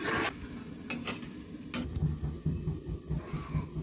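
A short clatter, then a few light clicks and clinks of steel kitchenware being handled.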